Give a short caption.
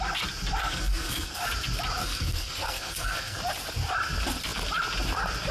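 Several dogs barking and yipping faintly in the distance, in short scattered calls over a low rumble on the microphone.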